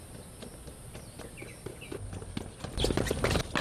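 Footsteps in sneakers on tiled outdoor stairs: light, scattered steps that turn into a louder, quicker run of steps with dull thuds in the last second.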